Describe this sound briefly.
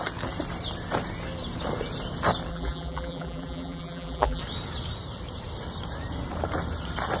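Footsteps crunching on wood-chip mulch and scattered knocks on a metal play structure.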